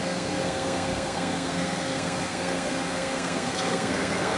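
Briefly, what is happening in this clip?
Milling machine running, with a steady hum made of several tones, as a coated carbide insert cutter mills an Inconel block.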